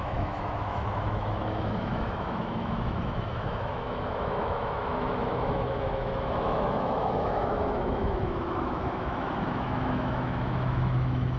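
Can-Am Spyder three-wheeler's engine running as it rolls slowly and turns across a lot, a steady mechanical noise whose low hum grows stronger near the end.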